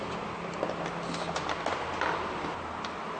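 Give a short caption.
Tools being picked up and handled on a wooden workbench, making a few sharp clicks and knocks.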